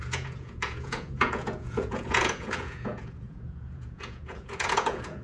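Hand wrench working a seized, rusted bolt back and forth on a small engine: irregular metal clicks and short scrapes. A steady low hum runs underneath.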